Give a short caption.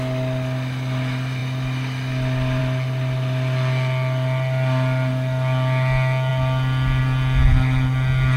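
Trumpet played with extended technique, holding a steady low buzzing drone while the overtones above it shift in and out.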